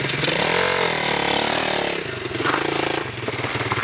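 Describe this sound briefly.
125cc pit bike engine with a makeshift exhaust, running as the bike rides slowly.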